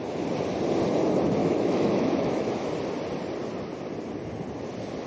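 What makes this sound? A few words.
surf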